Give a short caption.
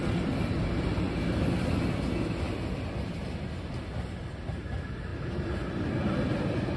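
Freight train wagons rolling past at close range.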